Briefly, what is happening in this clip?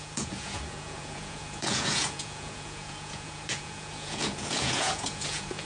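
Cardboard kit box handled on a tabletop: scattered light knocks, taps and rustles.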